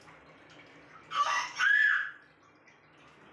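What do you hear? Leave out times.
A toddler splashing his hands in a plastic tub of water, in two spells of splashing.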